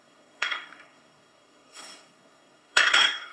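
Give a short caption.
Metal slotted spoon knocking and scraping in a steel frying pan as roasted peanuts are stirred into melted sugar syrup.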